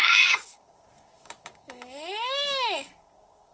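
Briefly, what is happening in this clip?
A person's voice imitating a cat: three meows, the first falling in pitch and the last a long one that rises and falls.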